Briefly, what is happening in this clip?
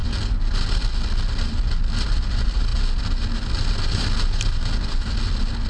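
Wind rushing over a trunk-mounted camera and the road noise of a moving 2008 Hyundai Sonata, a steady loud rumble.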